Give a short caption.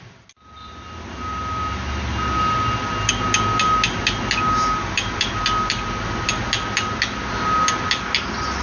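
Hand chisel struck over and over, carving Bath stone.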